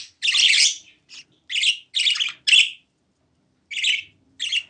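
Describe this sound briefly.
Budgerigar calls.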